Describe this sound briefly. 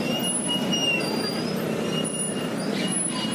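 Motorcycle and scooter engines running at low speed, with thin, high-pitched squeals that come and go throughout.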